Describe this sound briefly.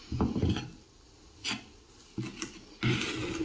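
Metal putty knife scraping wood putty out of a tub and spreading it over wooden boards.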